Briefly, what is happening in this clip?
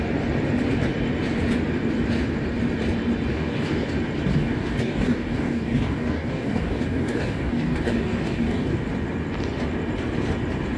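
Indian Railways passenger coaches rolling past on the track.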